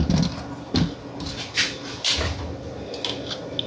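Handling noise from test leads and clip probes being picked up and moved: a series of irregular knocks and clicks, about six in four seconds, with some rustling between them.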